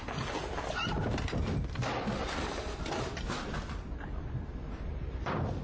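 A tall stack of paper envelopes toppling and spilling across a desk: a burst of papery thumps and rustling over about four seconds, then a single sharp knock near the end, over a steady low office hum.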